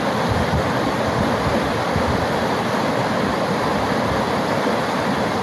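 Fast-flowing rocky burn rushing over stones in a steady rush of water, with low rumbles of wind buffeting the microphone.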